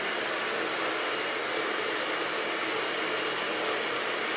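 Handheld hair dryer running: a steady rush of blown air with a faint, steady high whine from its motor.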